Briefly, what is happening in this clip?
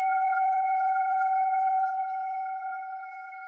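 A singing bowl ringing out after being struck: several steady overtones with a slow wavering beat.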